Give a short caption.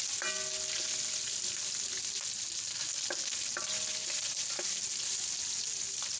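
Pork and garlic frying in oil in a wok, a steady sizzle, while a metal spatula stirs. Its knocks against the pan ring out briefly, a dozen or so times.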